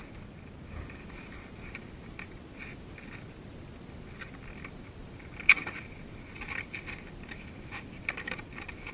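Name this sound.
ski gear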